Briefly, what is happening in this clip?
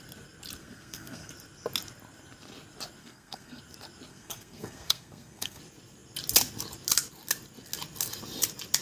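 Close-up eating sounds of pani puri: crisp puris crunching and being chewed, with scattered sharp clicks and scrapes of fingers picking food off a steel plate.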